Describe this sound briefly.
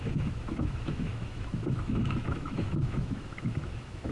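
Choppy sea water slapping and knocking against the plastic hull of a Feel Free Lure 13.5 fishing kayak: irregular slaps and thumps over a steady wash of water and wind.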